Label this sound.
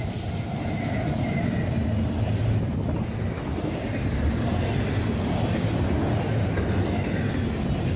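freight train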